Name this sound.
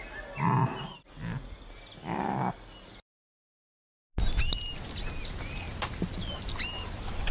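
pronghorn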